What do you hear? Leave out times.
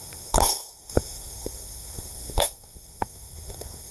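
An inflated rubber balloon on a pipe-and-balloon bird trap bursting.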